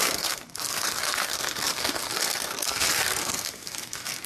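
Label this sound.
plastic packaging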